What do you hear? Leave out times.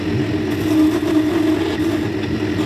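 Wood lathe running with a steady hum while a skew chisel cuts a spinning mahogany spindle, an uneven scraping, shaving sound as the ball is shaped.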